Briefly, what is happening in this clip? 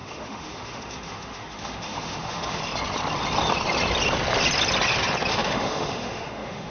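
A vehicle driving past.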